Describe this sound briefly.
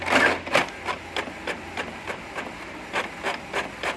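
Epson L550 inkjet printer printing: the print-head carriage shuttles back and forth in a quick, regular rhythm of mechanical passes.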